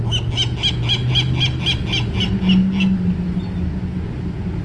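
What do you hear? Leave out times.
Seagull calling: a few lower notes.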